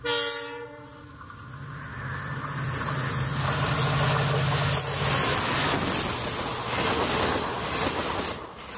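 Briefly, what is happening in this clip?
Indian Railways WDP4-series diesel locomotive.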